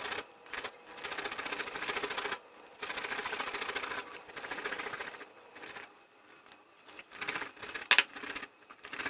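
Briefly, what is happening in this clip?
Cabbage being grated on a hand-held stainless steel grater.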